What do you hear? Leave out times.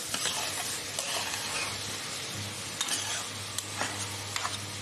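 Prawns, cubed potatoes and bean seeds sizzling in oil as they are fried down with spices and stirred with a spatula, with irregular scrapes and knocks of the spatula against the pan. A steady low hum runs underneath.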